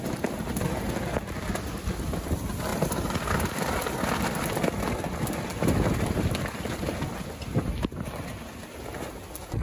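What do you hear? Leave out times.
Hurricane eyewall wind and heavy rain, a steady rushing hiss.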